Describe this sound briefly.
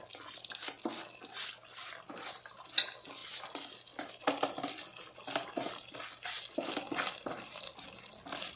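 Soaked basmati rice poured in handfuls from a plastic cup into a steel pot of stock: many small irregular clicks and splashes as grains and the cup hit the liquid and the pot.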